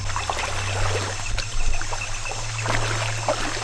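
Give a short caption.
Water trickling and splashing in many small irregular splashes, over a steady drone of insects.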